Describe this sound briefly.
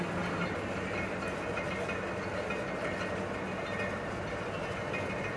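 Sugarcane juice crushing machine running with a steady mechanical drone.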